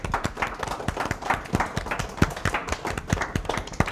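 A small group of people applauding: many quick, overlapping hand claps.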